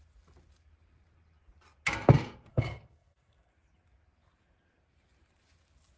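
Two heavy thuds about one and a half seconds in, the second about half a second after the first.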